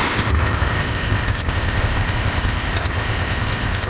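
A few faint, scattered computer mouse clicks over a low steady hum and hiss from the microphone.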